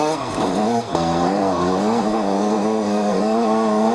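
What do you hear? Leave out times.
Enduro dirt bike engine heard close up from on board while riding, its revs rising and falling constantly with the throttle: a high, buzzing engine note.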